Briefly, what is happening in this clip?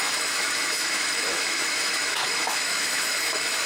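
Metalworking lathe running while a tool forms a small round on a high-tensile steel valve blank.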